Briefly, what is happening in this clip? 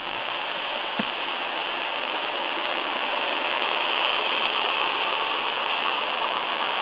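Märklin model trains running on their metal track.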